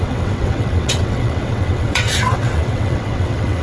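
Metal ladle clinking against the side of a stainless steel stockpot while stirring vegetables, two sharp clinks about a second apart.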